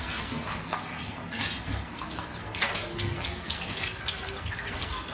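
Kitchen tap running into a stainless steel sink while hands rinse something under the stream, with a few light knocks.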